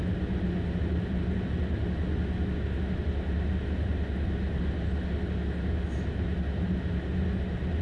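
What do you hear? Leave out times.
Steady low rumble of a Stadler Class 755 FLIRT bi-mode train's diesel power-pack engine, heard from inside the carriage next to the engine compartment, with the train's running noise.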